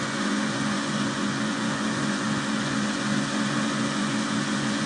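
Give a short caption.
Petrol-engine inflator fan running steadily, blowing cold air into a hot air balloon envelope during cold inflation: a low engine hum under an even rush of air.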